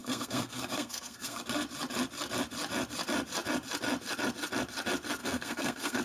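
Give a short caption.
Coping saw cutting through a plastic side-mirror housing in quick, even back-and-forth strokes.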